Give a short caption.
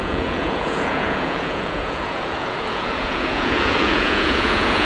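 Boeing 737 MAX 8 jet's CFM LEAP-1B turbofan engines at takeoff power as the airliner rolls down the runway and climbs away. The sound is a continuous jet roar.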